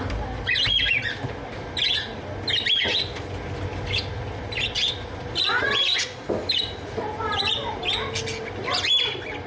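A flock of budgerigars calling in short, sharp chirps and squawks, one every half second to a second, some sliding quickly in pitch.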